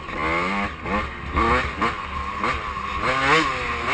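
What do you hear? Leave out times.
KTM 85cc two-stroke dirt bike engine, revving up and down continuously with the throttle, with frequent knocks and rattles from the bike over bumps.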